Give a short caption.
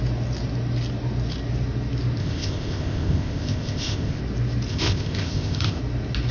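A knife slicing through a raw swordfish loin on a plastic cutting board: soft scrapes.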